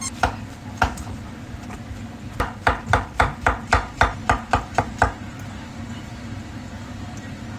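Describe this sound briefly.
Chef's knife slicing shiitake mushrooms on a wooden cutting board. A few scattered knocks come first.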